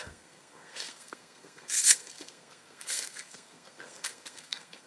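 Close-miked eating of hot chicken noodle soup: short slurps and mouth sounds about once a second, the loudest near the start and about two seconds in.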